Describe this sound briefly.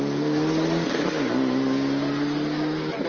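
Rally cars at full throttle on a tarmac stage: the first accelerates hard, its engine note climbing and dropping through several gear changes as it passes.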